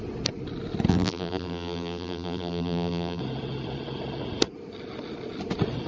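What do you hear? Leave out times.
Steady rushing of river water.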